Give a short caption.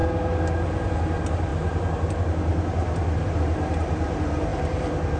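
Diesel locomotives of a TasRail coal train running past close by.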